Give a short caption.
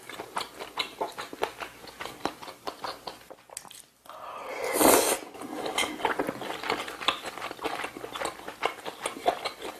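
Close-miked eating sounds of braised kimchi stew with pork and rice.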